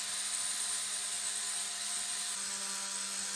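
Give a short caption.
Electric power tool fitted with a wool felt polishing pad, running steadily while buffing the steel of a pair of antique scissors.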